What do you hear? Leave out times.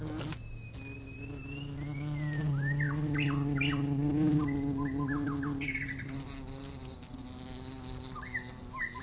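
Flying insect buzzing.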